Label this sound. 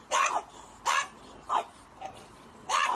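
dog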